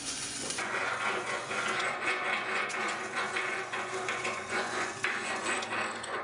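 Electric arc welding crackling and hissing on a steel seam, joined from about half a second in by a chipping hammer tapping and scraping slag off a weld bead.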